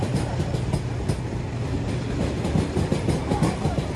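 Passenger train coaches running past at speed: a steady rumble of steel wheels on rail, with many short clicks and clacks as the wheels cross the rail joints.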